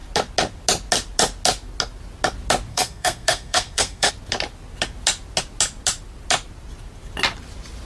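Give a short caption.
Hammer tapping small nails into a thin wooden strip of a mosquito-net frame.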